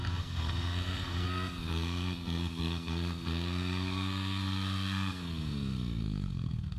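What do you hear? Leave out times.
Motorcycle engine revving.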